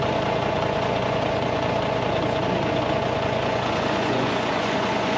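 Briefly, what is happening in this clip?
Semi truck's diesel engine idling steadily, heard up close in the open engine bay, with a steady whine running over it. It runs with its new fan and fan clutch in place.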